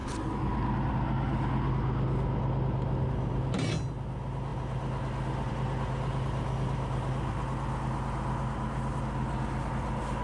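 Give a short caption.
Crane truck's diesel engine running steadily at idle.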